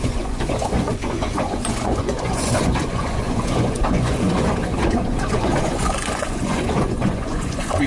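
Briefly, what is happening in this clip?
Steady wind and water noise around a small open fishing boat in rain, with frequent small clicks and knocks.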